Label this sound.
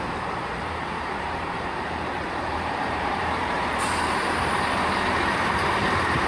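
diesel train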